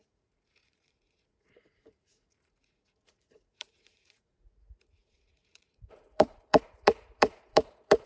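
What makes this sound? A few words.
hatchet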